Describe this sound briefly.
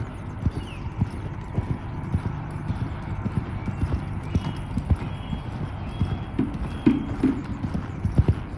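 Horse's hoofbeats on soft arena dirt at a lope, a steady run of muffled thuds.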